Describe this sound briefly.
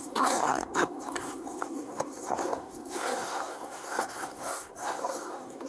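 A soft nylon travel bag being rummaged by hand: clothing rustling and rubbing against the fabric, with scrapes and clicks in irregular strokes.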